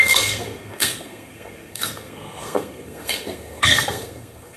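Mouth sounds of a person chewing a spoonful of sticky, earthy clay slurry: a few short wet clicks and smacks spaced about a second apart, quiet in between.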